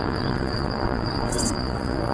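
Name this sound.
airplane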